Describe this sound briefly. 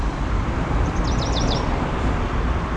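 Cars passing on a nearby road, their noise swelling and fading.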